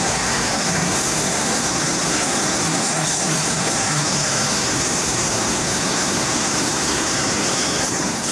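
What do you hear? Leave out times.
Steady motor-driven machine hum with a broad rushing noise, dipping briefly a few times.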